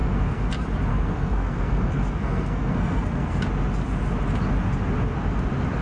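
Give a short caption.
Steady cabin noise inside an airliner in flight: the even rush of the engines and the airflow. A few faint clicks sound over it.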